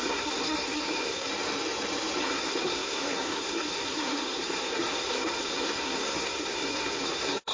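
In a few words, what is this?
bandsaw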